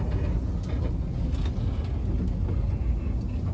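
Rumble of a miniature-railway passenger carriage rolling slowly along the track as the train pulls out of the station, heard from inside the carriage, with scattered clicks and knocks from the wheels and coach.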